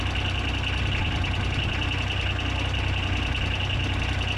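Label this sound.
vehicle engine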